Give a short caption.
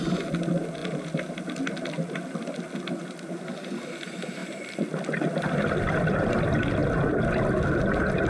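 Underwater recording of a scuba diver's exhaled air bubbling and rushing, in three long surges with quieter stretches between.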